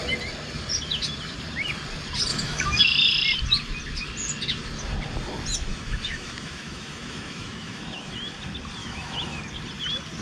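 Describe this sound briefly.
Songbirds chirping and calling on and off, with a few faint knocks.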